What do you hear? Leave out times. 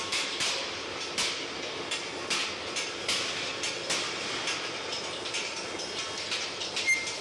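Steel-ball rolling mill machinery running.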